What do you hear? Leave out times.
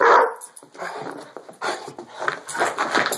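Dog barking excitedly.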